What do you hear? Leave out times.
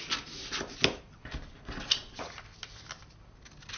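Scissors snipping through a paper sewing pattern along a drawn line.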